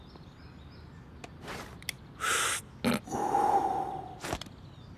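Vape pen being used: a few small clicks, then breathy hisses of a drag being drawn in and vapour blown out, one carrying a steady whistling tone, and a last click.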